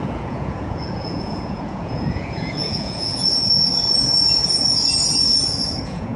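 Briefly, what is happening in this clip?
ED4M electric multiple unit braking to a stop, its brakes giving a high-pitched squeal over the low rumble of the train.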